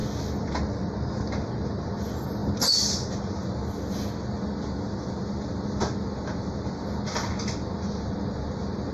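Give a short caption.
Inside a Mercedes-Benz O-500 U city bus on the move: the engine's steady low hum.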